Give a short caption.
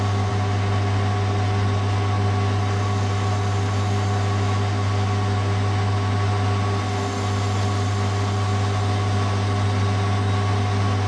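Metal lathe running at a steady speed with a cast crankcase and its fixture bolted to the faceplate.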